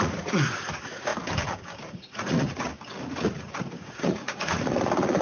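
A stuck wooden door being yanked and rattled in its frame: a series of knocks and short creaks, building into a fast continuous rattle near the end and ending in a loud crash.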